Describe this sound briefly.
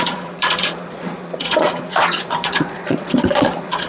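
Chunks of ice dropped and splashing into a bucket of chilled water, in a string of irregular knocks and splashes over the steady hum of electric pumps circulating water for wort chilling.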